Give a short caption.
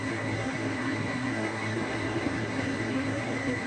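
Electric stand mixer switched on.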